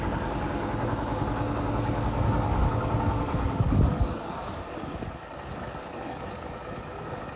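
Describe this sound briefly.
Mack EM7-300 inline-six diesel of a 1993 Mack RD690S dump truck running.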